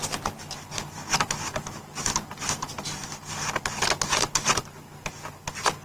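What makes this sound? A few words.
handling noise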